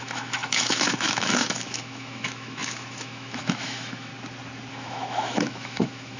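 Plastic shrink wrap crinkling and tearing as it is pulled off a small cardboard box, with quieter rustling after. Two short sharp taps near the end come as the box is opened.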